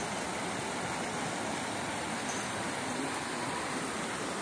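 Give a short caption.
Steady rush of water showering down from an overhead pipe onto an elephant's back and splashing into the muddy ground beneath it, with a crowd chattering.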